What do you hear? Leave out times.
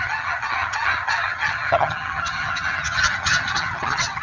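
A large flock of domestic turkeys calling together: a steady, dense chorus of overlapping calls, with scattered clicks.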